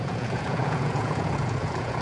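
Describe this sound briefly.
A vehicle running steadily.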